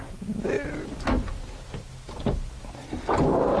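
A sharp knock about a second in, then a wooden pull-out pantry rolling open on its metal drawer slides near the end.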